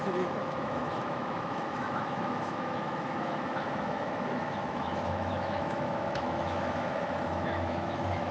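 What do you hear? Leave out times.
Town street ambience.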